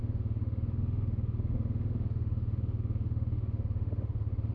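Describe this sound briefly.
Honda TRX-420 ATV's single-cylinder four-stroke engine running steadily while riding over a rocky trail, heard close up from the handlebars.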